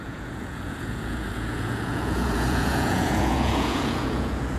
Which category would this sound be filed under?
Sound effects > Vehicles